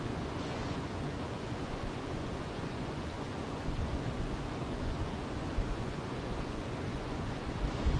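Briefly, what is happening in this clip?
Steady rushing of a rocky creek as water runs over boulders, with a few low wind buffets on the microphone.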